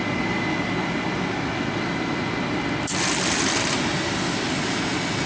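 Steady hum of a small 12-volt cooling fan in the Tesla coil driver's housing. A little over two and a half seconds in comes a sharp switch click, followed by about a second of hiss.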